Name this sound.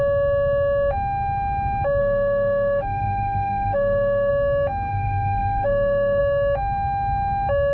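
crossing alarm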